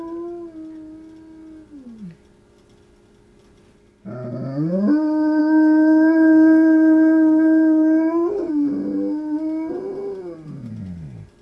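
A large 100-pound dog howling in a deep, baritone voice: one howl drops in pitch and fades out about one to two seconds in, then after a short pause a second howl rises, holds a steady low note for about four seconds, and slides down to end near the close.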